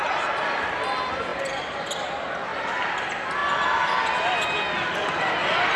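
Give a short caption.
Basketball game in a large gym: steady crowd chatter, a ball being dribbled on the hardwood court, and many short high sneaker squeaks.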